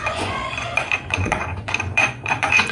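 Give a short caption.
Metal spoon stirring powder into water in a drinking glass: rapid clinking of the spoon against the glass with a ringing note.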